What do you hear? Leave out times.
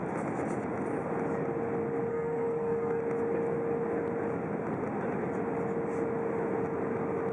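Airbus A320 cabin noise during the descent on approach with flaps extended: a steady rush of airflow and engine noise, with a constant mid-pitched hum running through it.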